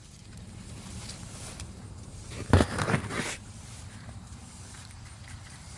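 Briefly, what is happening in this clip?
Corn husk leaves rustling and tearing as an ear of corn is stripped by hand and shaken. It comes in a few short bursts.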